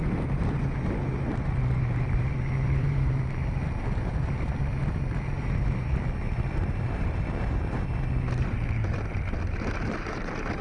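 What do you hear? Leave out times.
Electric motor and propeller of a Multiplex FunCub RC plane heard from on board, running steadily.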